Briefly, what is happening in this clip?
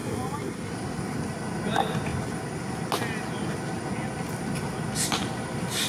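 Five sharp clicks at irregular intervals over steady outdoor background noise.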